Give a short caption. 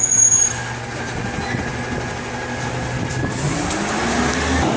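Peterbilt automated side-loader garbage truck working its hydraulic arm: the engine revs up and down several times as the arm lifts, dumps and sets down carts. Air-brake hisses and metal clanks of the arm and carts come in between.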